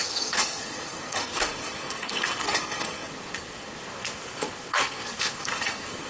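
A few scattered light clicks and knocks, the sharpest about five seconds in: small objects and the handheld camera being handled.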